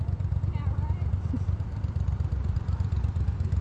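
Steady low rumble of a motorboat engine running nearby on the water, with a faint distant voice about a second in.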